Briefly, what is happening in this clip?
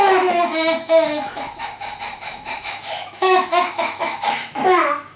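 A toddler belly-laughing in repeated fits.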